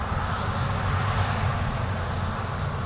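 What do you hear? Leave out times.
Steady rumbling noise of passing road traffic, unbroken and even, with no single event standing out.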